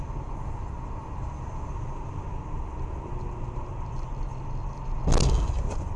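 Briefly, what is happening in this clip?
Steady road and engine rumble heard from inside a moving car's cabin.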